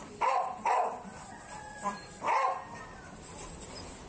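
A dog barking: three short, loud barks in the first three seconds, with a fainter one between the last two.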